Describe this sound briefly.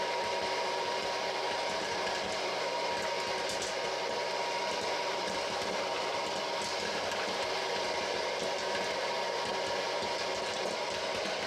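Vintage Wear-Ever Popcorn Pumper electric hot air popper running, its blower giving a steady rushing noise, with scattered light ticks of kernels popping.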